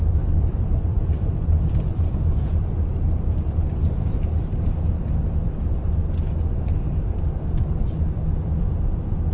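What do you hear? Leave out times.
Steady low vehicle rumble heard inside a stretch limousine's passenger cabin, with a few faint light clicks.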